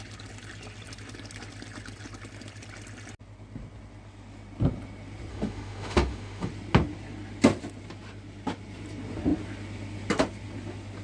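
Water running steadily out of a pond waste outlet pipe. After a cut, sharp knocks and clacks come one after another as plastic pipework is handled, over a steady low hum.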